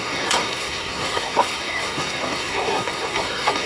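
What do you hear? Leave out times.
Chickens clucking on and off.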